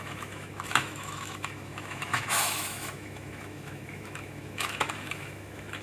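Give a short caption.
A toy train model being handled and set down on a table: scattered sharp clicks and taps.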